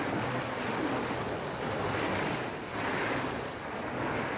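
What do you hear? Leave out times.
Mountain bike tyres rolling over an indoor dirt trail, heard as a steady rushing noise that swells and eases with the riding.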